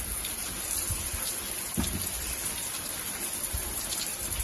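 Water pouring from two overhead rain showerheads and splashing onto bodies and the floor, a steady hiss of spray, with a brief knock about two seconds in.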